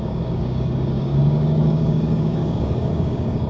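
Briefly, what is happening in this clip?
Mercedes-Benz O530 Citaro facelift articulated bus's diesel engine heard from inside the passenger cabin, pulling as the bus accelerates.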